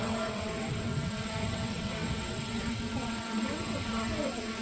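Multirotor drone's propellers running with a steady hum, with faint voices in the background.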